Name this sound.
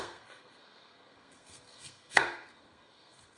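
knife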